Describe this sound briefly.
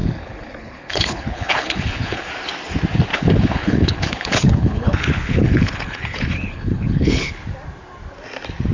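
Gusty wind rumbling on the camera microphone in uneven surges.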